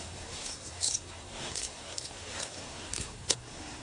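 Scattered short, scratchy rustles and a sharp click about three and a half seconds in: close-up handling of ice-fishing tackle.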